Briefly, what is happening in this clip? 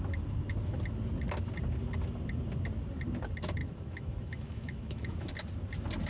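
Inside a moving car: steady low engine and road rumble, with frequent light clicks and rattles from something loose in the cabin.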